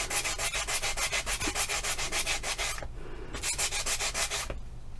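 Wet foam-backed abrasive sponge pad rubbed over a polymer clay piece in rapid, even back-and-forth sanding strokes, pausing briefly about three seconds in and again just before the end.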